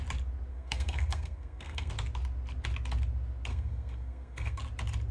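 Typing on a computer keyboard: irregular bursts of quick key clicks with short pauses between them, over a low hum.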